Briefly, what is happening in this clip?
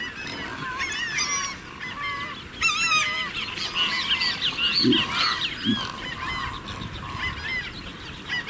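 A dense chorus of many waterbirds calling at once.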